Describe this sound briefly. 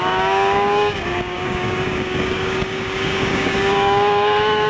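Kawasaki ZX-6R's inline-four engine heard onboard at racing speed.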